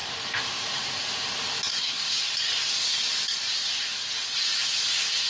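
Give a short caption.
Chicken pieces frying in a stainless steel wok, sizzling steadily while a spatula stirs and turns them. The sizzle swells in louder surges as the meat is turned, with sharp clicks and scrapes of the spatula against the wok.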